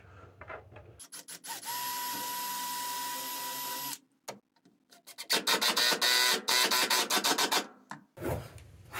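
A cordless drill runs steadily at one pitch for about two seconds, boring a pilot hole in wood. Then a cordless impact driver rattles as it drives a quarter-inch pan-head screw into the wood, a longer burst followed by a short one near the end.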